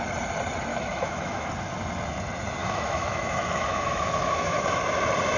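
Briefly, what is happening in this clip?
Water and food colouring at a rolling boil in a glass distillation flask.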